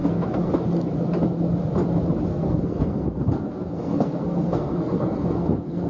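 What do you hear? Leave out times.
Railway passenger coach running along the line: a steady rumble, with the wheels clicking irregularly over the rail joints.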